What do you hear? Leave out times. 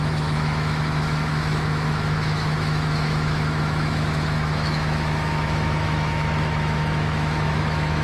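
Irus Deltrak 2.5 tracked slope mower running steadily, its engine and front mulcher working through tall grass. A steady low hum with a fainter even whine above it, holding constant throughout.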